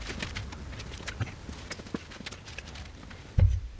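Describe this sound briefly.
Hands fitting gear onto a head-mounted camera rig on a workbench.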